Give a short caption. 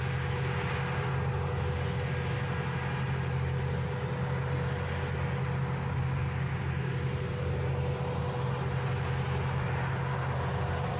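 Crickets trilling steadily in a high, gently pulsing chorus, over the steady low drone of Palesse GS12 combine harvesters working the field.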